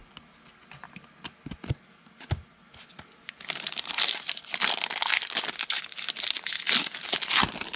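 A few light clicks and taps of trading cards and a plastic card holder being handled, then, from about three and a half seconds in, a foil trading-card pack wrapper being torn open and crinkled.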